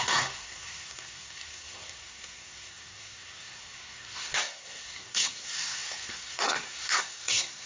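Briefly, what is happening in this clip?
Marinated chicken pieces sizzling in a metal wok while a metal spatula stirs them, scraping and knocking sharply against the pan several times.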